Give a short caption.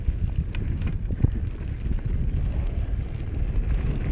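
Giant Glory downhill mountain bike ridden fast down a dirt trail: tyres rumbling over the dirt and the bike rattling, with wind buffeting the camera's microphone.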